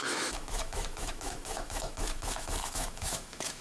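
Fingertips rubbing dried masking fluid off watercolour paper: a continuous run of small quick scratchy rubbing and crackling sounds, thinning out into a few separate scrapes near the end.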